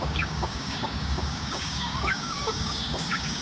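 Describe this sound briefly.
Silkie chicks peeping: many short, high chirps that slide down in pitch, scattered all through.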